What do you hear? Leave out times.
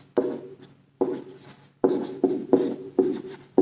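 A marker writing on a whiteboard: a quick run of short squeaky strokes.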